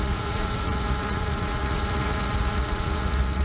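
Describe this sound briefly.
Motor and propeller of an FPV model aircraft, recorded by its onboard camera: a steady whine of several even tones over rushing wind noise.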